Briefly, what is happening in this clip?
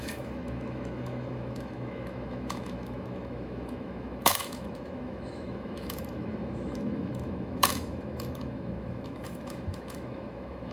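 Hard plastic cow-shaped toy dispenser being handled.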